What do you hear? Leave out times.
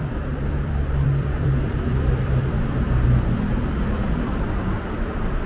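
Road traffic: a steady low engine hum over road noise.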